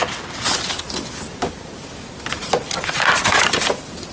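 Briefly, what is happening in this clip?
Old book paper handled by hand: pages turned and rustled, and paper torn in short rips along a ruler's edge.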